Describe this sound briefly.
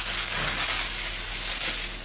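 Gritty rustling of potting soil being scooped, poured and pressed into a pot, coming in uneven spells, with a couple of sharp knocks; a steady low hum sits underneath.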